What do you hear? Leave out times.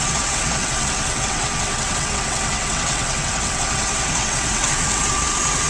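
Diamond T truck's engine idling steadily.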